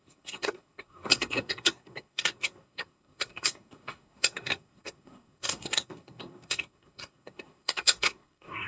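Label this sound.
hand tool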